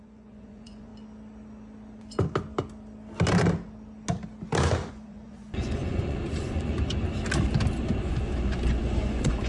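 A few clicks and two loud thuds, then a car's engine and cabin noise heard from inside the car, with scattered small clicks over it; the low rumble grows louder near the end as the car starts to move.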